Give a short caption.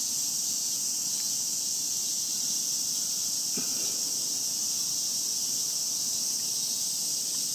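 Dense insect chorus: a steady, unbroken shrill buzzing.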